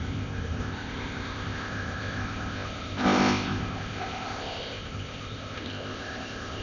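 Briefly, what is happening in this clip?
Can-Am Outlander ATV engine running and pulling under changing throttle as it is ridden over rough dirt trail.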